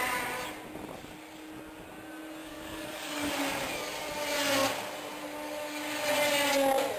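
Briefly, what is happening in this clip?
Racing snowmobiles' two-stroke engines screaming past one after another, three loud passes with each engine's pitch dropping as it goes by, over the steadier drone of sleds farther round the oval.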